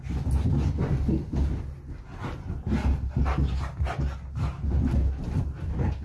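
A Belgian Malinois and a staffy play-fighting on a sofa: irregular dog noises mixed with scuffling and dull thuds of bodies landing on the cushions.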